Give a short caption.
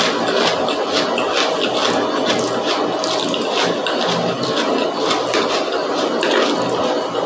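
Chewing and wet mouth sounds of a person eating spaghetti and a soft bread roll.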